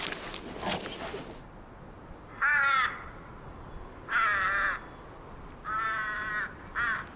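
Ravens calling four times from about two and a half seconds in, each call a short, hoarse, pitched caw, the third one the longest. Before that come faint clicks and rustling with a tiny high chirp.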